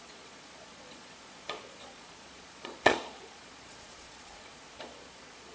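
A few small, sharp plastic clicks of Lego pieces being pressed together and picked up off the table, the loudest a double click about two and a half seconds in, with near silence between.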